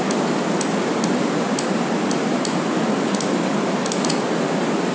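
Scattered faint clicks of a computer mouse, some in quick double-click pairs a little past the middle, over a steady microphone hiss.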